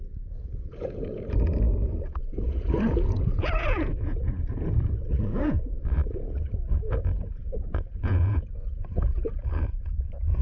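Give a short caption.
Muffled underwater rumble from a camera submerged in lake water, with frequent small clicks and knocks and bubbling as the freediver breathes out and kicks with a monofin.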